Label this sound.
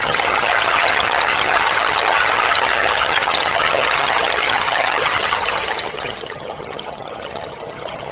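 river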